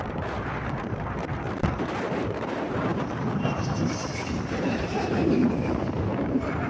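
A twin-engine turboprop floatplane, a DHC-6 Twin Otter, passing low overhead with a steady engine drone. A thin high whine shows through in the middle, and the sound is loudest a little past halfway.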